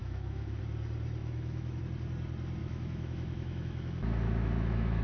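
Propane-fuelled Hyster 60 forklift engine running steadily, on test with its rebuilt lift ram. The engine sound steps up louder about four seconds in.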